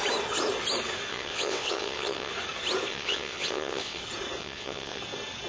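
Losi Speed T radio-controlled truck running on dirt, its motor surging in repeated short bursts of throttle, loudest right at the start.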